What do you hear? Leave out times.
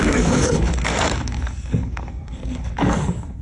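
Packaging crinkling and rustling as it is handled and opened.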